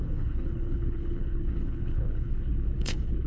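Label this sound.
motor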